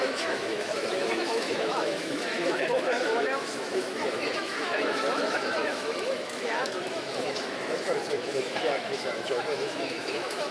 The interior of Rochester Cathedral during the exhibition of the Museum of the Moon, which involves an enormous scale-model of the Moon suspended in the middle of the space. Recorded in ambisonic B Format on a Twirling 720 Lite mic and Samsung S9 android smartphone
South East, England, United Kingdom